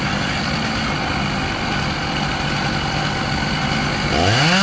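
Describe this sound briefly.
A chainsaw revving up in four bursts, each rising sharply in pitch and holding at full speed.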